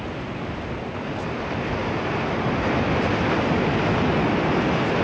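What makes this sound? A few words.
ocean surf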